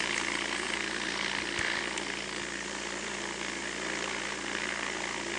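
Vibratory case tumbler running, its motor humming steadily while range brass rattles and rubs through the polishing media inside the bowl.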